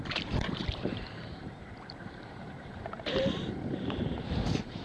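Wind on the microphone over rippled water, with a sharp knock about half a second in, a short hiss a little after three seconds, and a duller thump near the end.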